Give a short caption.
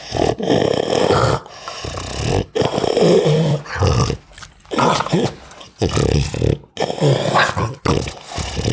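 Pug dog vocalising.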